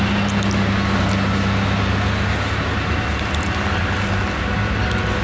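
Claas Jaguar 970 self-propelled forage harvester working, chopping maize with its Claas Orbis 750 header: a steady low engine and machinery drone, easing off slightly as it moves away.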